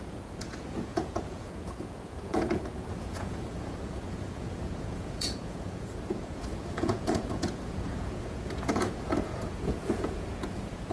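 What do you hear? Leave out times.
A hobby servo and small parts being handled and fitted into a mount on an aluminium robot-arm plate: irregular light clicks and knocks.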